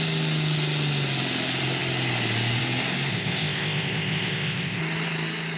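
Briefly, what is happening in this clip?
John Deere 8410 super farm pulling tractor's diesel engine running flat out under load as it drags the weight-transfer sled.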